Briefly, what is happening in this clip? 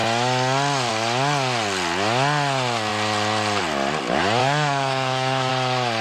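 Vintage Husqvarna chainsaw with a 28-inch Sugihara bar and .404 chain running at full throttle while cutting through a log. The engine pitch sags and recovers repeatedly as the chain loads up in the cut.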